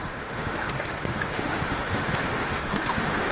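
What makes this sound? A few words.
river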